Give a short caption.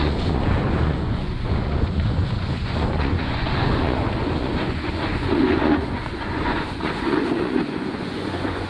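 Wind rushing over the microphone and a Never Summer SL snowboard scraping and chattering over choppy snow as the rider rides down and slows to a stop.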